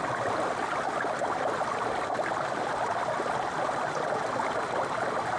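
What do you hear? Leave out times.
Small mountain stream running in a thin sheet down a mossy rock slab into a pool.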